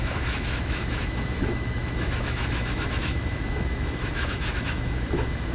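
Ink sponge rubbed and dabbed along the edges of a cardstock card, faint and scratchy, in three short runs of quick strokes, laying black ink onto the edges and corners.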